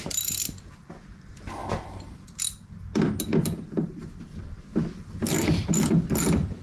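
Hand ratchet wrench clicking in short bursts of quick back-and-forth strokes, driving a fastener. The longest run of strokes comes in the second half.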